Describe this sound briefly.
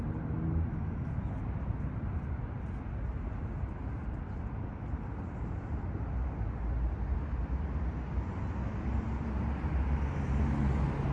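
Road traffic: cars running along a city road in a steady hum.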